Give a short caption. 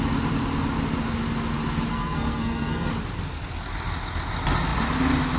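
Diesel engine of a backhoe loader bogged down in mud, running loudly, its speed rising and falling again and again as the machine works its arm and bucket.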